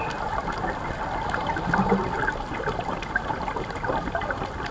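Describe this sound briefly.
Underwater reef sound picked up through a diving camera's housing.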